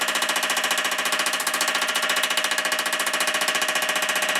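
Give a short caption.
A few light knocks.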